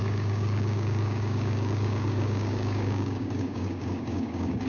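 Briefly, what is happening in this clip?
A P-51 Mustang's Packard Merlin V12 engine running on the ground at low power.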